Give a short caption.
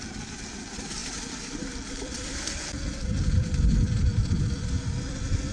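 Riding noise from a Sur-Ron electric off-road bike on a dirt trail: wind buffeting the action camera's microphone over a low rumble from the tyres and frame.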